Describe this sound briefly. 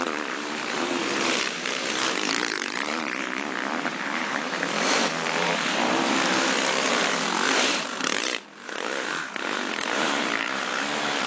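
Several sport quad bikes (ATVs) riding hard, their engines revving up and down in pitch as the riders work the throttle.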